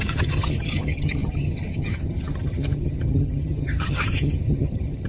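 Scattered clicks and scrapes of coral rubble and shell being handled as a gloved hand picks up a scallop shell, over a steady low rumble of wind on the microphone.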